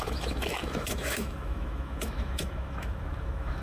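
Loaded folding wagon rolling over pavement: a steady low rumble from the wheels with scattered clicks and rattles from its frame and the lidded containers it carries.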